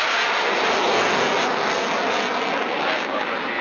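Jet noise from a Dassault Rafale's twin Snecma M88-2 turbofans as the fighter flies its display, loud and steady throughout.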